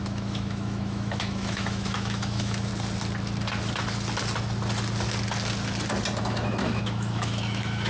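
Plastic carrier bag crinkling and small items clicking and knocking as purchases are handled and bagged, in irregular sharp crackles over a steady low hum.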